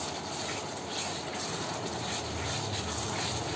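Tomato puree and spice masala frying in hot mustard oil in a steel kadhai, a steady sizzle as it is stirred with a wooden spatula.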